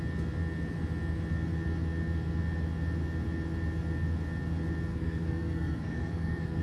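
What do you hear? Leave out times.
Airbus A321 jet engines heard from inside the cabin over the wing during the climb after takeoff: a steady low drone with a constant high whine above it.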